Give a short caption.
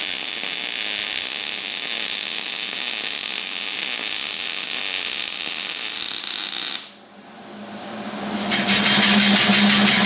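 MIG welding arc on steel tube.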